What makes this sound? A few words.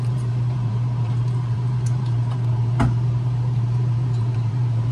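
scissors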